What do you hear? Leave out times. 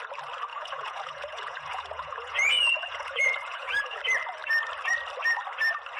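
Green leafbird (cucak ijo) calling.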